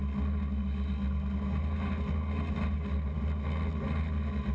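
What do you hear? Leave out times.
Hexacopter's six electric motors spinning 12-inch propellers in steady flight, a continuous droning hum with a heavy low rumble, heard from a camera mounted on the craft.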